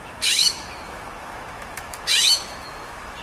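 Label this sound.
songbird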